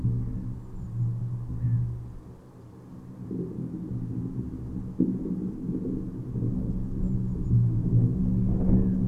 slagbaum made from long metallic pipe. small microphones places inside. mild wind.
Utenos apskritis, Lietuva